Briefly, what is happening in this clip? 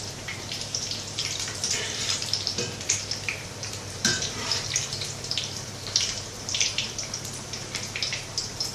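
Batter fritters shallow-frying in hot oil in a pan: steady sizzling with many small crackles and pops.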